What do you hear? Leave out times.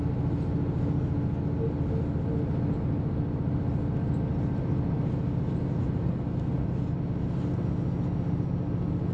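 Inside a KiHa 261 series diesel express railcar running at speed: a steady diesel engine hum over the rumble of wheels on rail.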